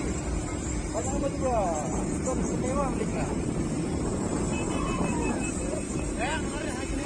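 A moving vehicle's engine and road noise, steady throughout, with people's voices heard in short bursts several times over it.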